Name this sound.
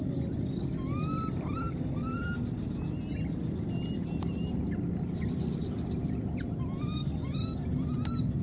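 monkey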